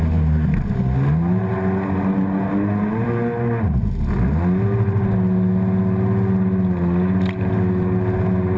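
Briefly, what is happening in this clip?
Motorboat engine running under way.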